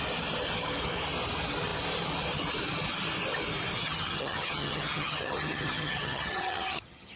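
Bambu Lab 3D printer running mid-print: a steady whirring rush from its fans and moving toolhead, which stops suddenly near the end.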